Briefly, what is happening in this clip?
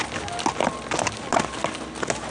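Horses walking on a dry dirt trail, hooves clopping.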